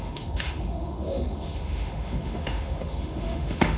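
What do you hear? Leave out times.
Sumatran tiger gnawing and crunching on a meaty bone: a few sharp cracks of teeth on bone.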